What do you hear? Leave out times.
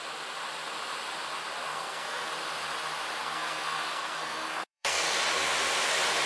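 U.S. Navy LCAC hovercraft running at speed: its gas turbines, lift fans and shrouded propellers make a loud, steady rushing noise with spray, over a steady low hum of engine tones.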